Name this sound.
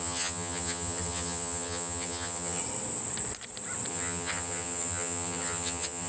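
scope cover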